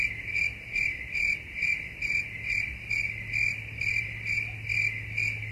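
Cricket chirping: one high note repeating evenly about twice a second, over a steady low hum.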